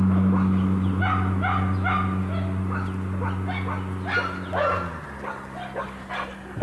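A dog giving short, high yips over and over. Under them a steady vehicle engine hum fades and drops away about four and a half seconds in.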